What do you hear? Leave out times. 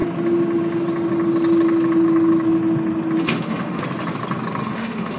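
Level crossing barrier mechanism humming steadily as the boom lifts.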